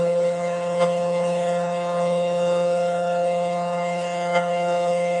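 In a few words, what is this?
siren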